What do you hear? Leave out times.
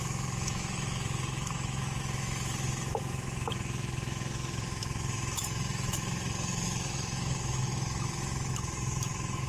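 A steady low hum with an even outdoor hiss, much like a distant engine running.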